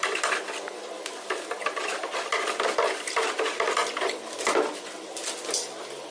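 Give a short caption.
Caustic soda solution being stirred in a plastic tub: water swishing and sloshing, with many small clinks and knocks.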